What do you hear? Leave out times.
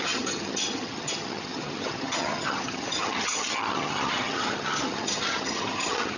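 Several poodles wrestling in play, scuffling and jostling, with many short sharp clicks and metallic jingles from their collar tags.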